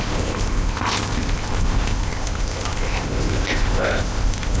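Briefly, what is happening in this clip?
Cooked starfish being broken apart by hand and eaten close to a clip-on microphone: crackling of the spiny shell as the arms are snapped open, and crunching bites and chewing of the yellow roe inside.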